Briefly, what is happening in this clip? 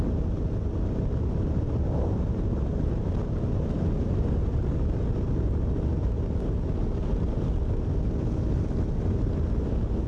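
Adventure motorcycle cruising at a steady highway speed: its engine drones evenly under a constant rush of wind on the helmet-mounted microphone.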